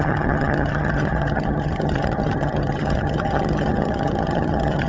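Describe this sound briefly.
Electric drive motor of a Bergamont e-MTB whining under full Turbo-mode assist, its pitch wavering slightly, over a steady rush of wind and tyre noise on asphalt.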